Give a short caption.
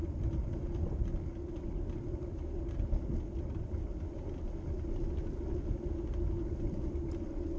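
Bicycle riding on a paved path: a steady rumble of wind on the microphone and tyres rolling, with a steady hum running under it.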